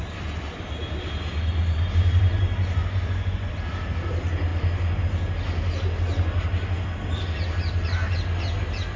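Palace on Wheels passenger coaches rolling slowly past with a steady low rumble as the train departs. Near the end a loud, steady horn starts sounding.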